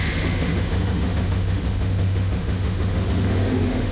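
Motorcycle engine catching suddenly and settling into a steady, loud idle: a cold start, left unrevved to warm up.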